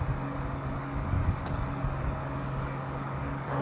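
MRAP armoured vehicle's diesel engine idling steadily, with wind on the microphone.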